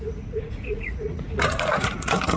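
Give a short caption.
Metal cookware knocking and scraping as chicken curry is tipped and scraped out of a metal kadai into a stainless steel bowl.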